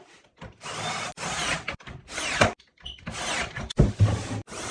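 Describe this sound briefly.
Kitchen cabinet fitting work: short bursts of a power drill mixed with knocks and clatter of wood and tools, coming in quick, choppy snatches with abrupt breaks.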